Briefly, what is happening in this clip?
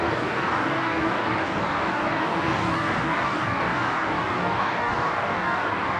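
Steady road traffic noise.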